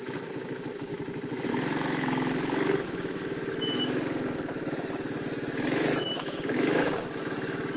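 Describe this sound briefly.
Honda ATC185S three-wheeler's single-cylinder four-stroke engine running near idle.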